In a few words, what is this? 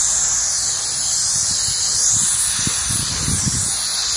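spray can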